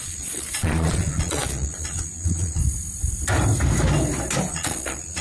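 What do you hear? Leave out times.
Oil palm fruit bunches thrown by hand into a steel dump-truck bed, landing with heavy thuds and knocks at irregular intervals, about seven in all.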